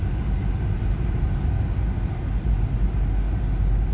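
Road noise heard from inside a moving car's cabin: a steady low rumble of engine and tyres.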